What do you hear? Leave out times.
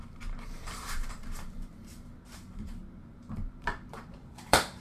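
A trading card box being handled, opened and set down: a few light knocks and clicks.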